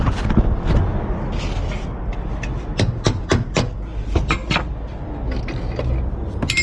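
Irregular metal clicks and knocks from hand tools working at a van's front wheel hub and brake disc, with a short ringing metallic clink near the end over a low steady rumble.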